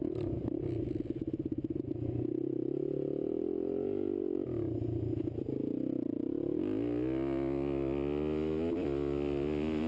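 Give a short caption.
Sport quad's engine ridden hard, its pitch rising and falling with the throttle.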